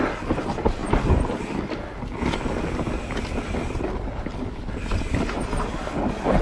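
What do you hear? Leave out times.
Mountain bike descending fast on a soft dirt trail: tyres rolling over the dirt and the bike rattling, with wind rumbling on the microphone.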